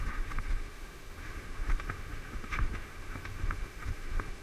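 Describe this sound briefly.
Mountain bike rolling down a rocky dirt trail: irregular rattles and knocks from the bike over rough ground, with a steady low wind rumble on the mounted camera's microphone.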